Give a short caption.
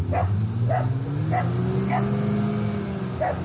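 Off-road vehicle engines running with a steady low drone.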